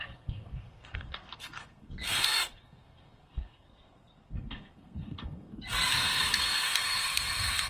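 Cordless grease gun's motor whirring as it pumps grease into a grease fitting on a field sprayer: a short burst about one and a half seconds in, then a longer one of about two seconds near the end. Light clicks and knocks of handling come in between.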